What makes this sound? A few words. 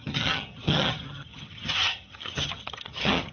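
shovel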